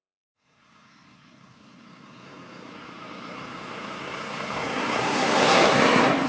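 A vehicle engine fades in from silence and grows steadily louder as it approaches, peaking about six seconds in and starting to fall away as it passes.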